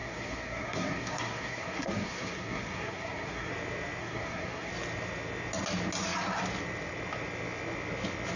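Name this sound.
spatula and pan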